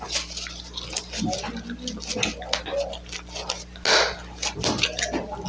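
Hands kneading and squeezing a soft squishy toy, giving scattered small crackles and clicks. A loud brushing knock about four seconds in and a sharper click just before five seconds.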